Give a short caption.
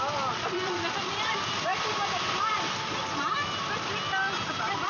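Several people chatting at once, their voices overlapping with no one voice standing out, over a steady background hiss.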